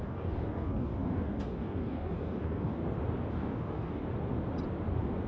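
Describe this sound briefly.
Erupting volcanic fissure giving off a steady low roar, swelling and easing slightly in loudness.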